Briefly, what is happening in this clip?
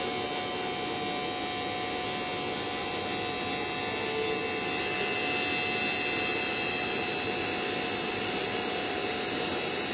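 Robot-mounted milling spindle running at high speed with its cutter in a wooden board: a steady whine with several high tones over the hiss of the cut, holding an even level throughout.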